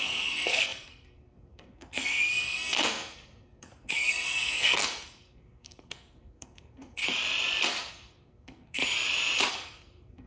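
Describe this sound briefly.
Cordless drill/driver running the cam tray bolts down into a 2.0T TFSI cylinder head one at a time.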